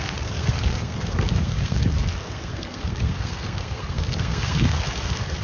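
Wind buffeting the microphone as an unsteady low rumble, over faint splashing of choppy bay water.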